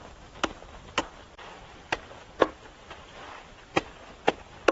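Machete chopping a bundle of green forage grass into short pieces on a wooden log as a chopping block: eight sharp chops at an uneven pace, roughly two a second.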